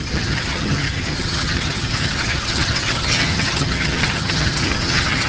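Bicycle rolling fast on a gravel trail: a steady low rumble of wind and tyres, with a constant crackle of gravel under the tyres.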